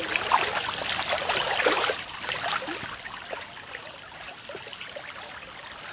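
A small, shallow rocky stream trickling steadily, a little louder in the first couple of seconds. A faint, thin high tone comes and goes a few times.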